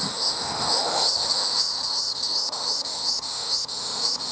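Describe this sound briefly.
Hieroglyphic cicada (Neocicada hieroglyphica hieroglyphica) calling.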